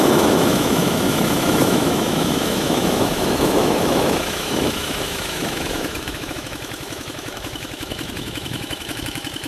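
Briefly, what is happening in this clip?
Scooter engine running under way.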